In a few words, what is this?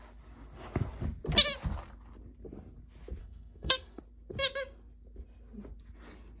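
squeaky toy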